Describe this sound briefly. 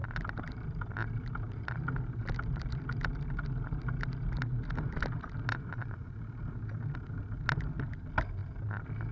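Bicycle rolling over broken, wet asphalt: a steady low rumble of the tyres, with frequent clicks and rattles as the bike jolts over cracks and potholes.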